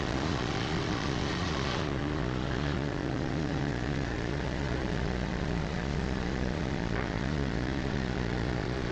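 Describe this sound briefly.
Woodmizer LT40 band sawmill running steadily under load as it saws lumber.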